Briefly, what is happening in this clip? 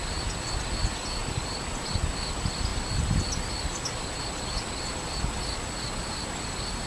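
Shallow, stony river flowing over rocks as a steady rush. Over it, crickets chirp in a fast, even, high-pitched pulse.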